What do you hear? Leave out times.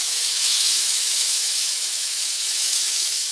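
Skewered chicken tikka pieces sizzling as they fry in hot oil in a flat pan.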